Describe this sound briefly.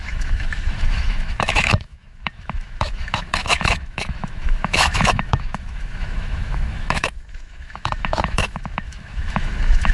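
Mountain bike riding fast down a dirt singletrack: tyres scraping and crunching over dirt and roots, with frequent irregular sharp knocks and rattles from the bike, over a constant low rumble of wind on the microphone.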